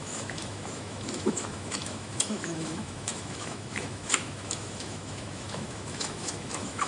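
A Doberman mother licking and nuzzling her puppy: irregular wet smacking and clicking of her tongue and mouth, with a sharper smack about halfway through and another near the end.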